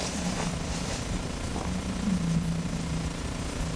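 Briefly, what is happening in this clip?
Frozen lake ice cracking and shifting, heard as a run of low moaning tones that come and go.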